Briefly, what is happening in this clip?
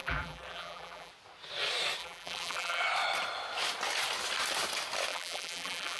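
Brake pads being handled and seated into a disc brake caliper bracket: a few sharp metal clicks and knocks.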